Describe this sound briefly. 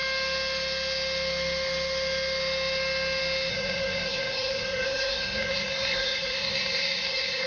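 Manpatools multi cutter with a small belt cutter attachment running with a steady whine while its cutter carves texture into a wooden block.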